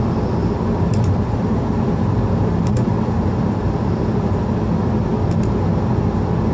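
Brass spinning top spinning steadily on a clear concave dish: a faint steady low whirr, with three soft double clicks about one, two and a half and five and a half seconds in.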